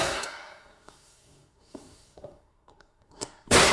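Pneumatic finish nailer firing nails through baseboard trim into the wall, twice, about three and a half seconds apart. Each shot is a sharp crack followed by a hiss that trails off.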